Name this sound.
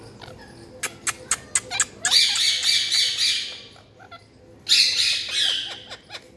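parakeet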